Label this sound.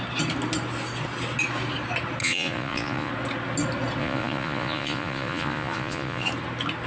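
cutlery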